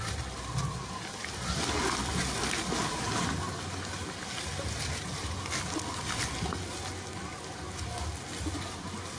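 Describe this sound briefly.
Dry leaf litter crackling and rustling under monkeys walking over it.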